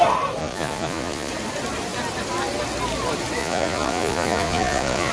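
Heavy downpour of rain, a steady hiss, with scattered voices of people nearby.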